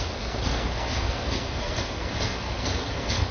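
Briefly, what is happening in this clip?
Freight train of enclosed autorack cars rolling past close by: a steady rumble and rattle of wheels on rail.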